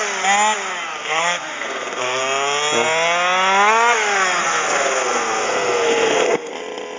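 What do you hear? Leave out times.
Two-stroke gasoline engine of a 1/5-scale Redcat rally RC car with an expansion pipe, revving up and down again and again as the car is driven.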